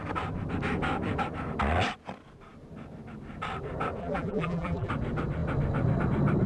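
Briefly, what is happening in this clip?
Dog panting in quick, even breaths.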